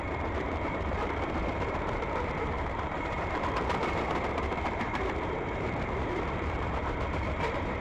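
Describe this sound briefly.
Freight train of tank cars and covered hopper cars rolling past at close range: a loud, steady rumble and clatter of steel wheels on the rails, with a faint high steady whine riding over it.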